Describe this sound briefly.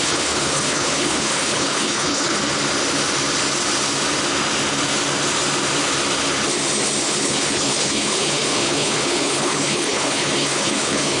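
C-130J Super Hercules turboprop engines running with their six-bladed propellers turning: a steady drone made of several tones.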